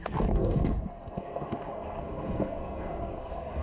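Pro scooter rolling on a concrete skatepark: several sharp knocks and clatters of the deck and wheels in the first second, then a steady rolling rumble of the wheels on concrete.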